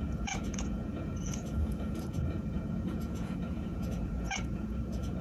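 Domestic cat giving brief, faint calls: one at the start, another about half a second in and a third about four and a half seconds in.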